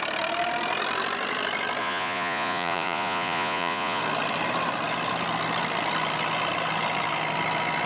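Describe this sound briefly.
Massey Ferguson 185 tractor's four-cylinder diesel engine running steadily under load while tilling a dry field.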